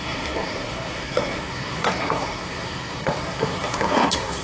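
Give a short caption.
Sharp knocks of cricket net practice.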